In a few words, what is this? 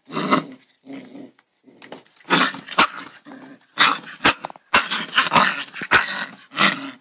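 dog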